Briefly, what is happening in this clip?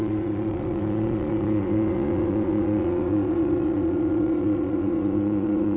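6-71 Detroit Diesel two-stroke inline-six pulling a GMC Brigadier truck down the road, heard from inside the cab. The engine note sags slowly.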